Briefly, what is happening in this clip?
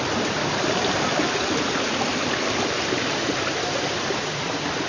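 Small waterfall splashing over rocks.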